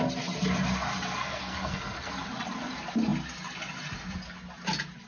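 Toilet cistern flushing through its push-button flush valve: a rush of water that starts just after the button press and fades steadily as the tank empties, with a couple of short knocks. The water supply is shut off, so the cistern drains without refilling.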